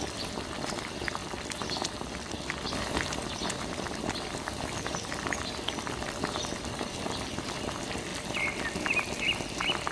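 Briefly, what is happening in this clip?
Water from a small hose splashing and trickling onto a toy tractor and wet sand, a steady fizzing patter with many small drips.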